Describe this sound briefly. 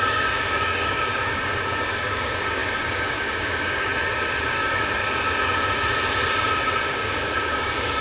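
Tupolev Tu-22M3's two Kuznetsov NK-25 turbofans running at ground idle: a steady jet whine over a rushing hiss.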